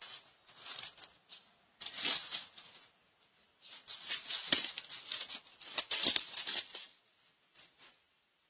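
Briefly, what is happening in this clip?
Red junglefowl moving through dry leaf litter.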